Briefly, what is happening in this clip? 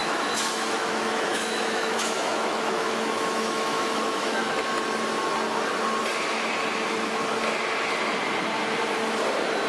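Injection moulding machine running with its crate mould clamped shut: a steady machine drone with hiss and a constant hum.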